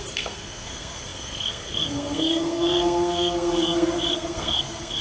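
One long, low howl begins about one and a half seconds in, rising slightly at its start and then held steady for about three seconds. Crickets chirp about twice a second throughout. The recordist takes the howl for a Sasquatch vocalization.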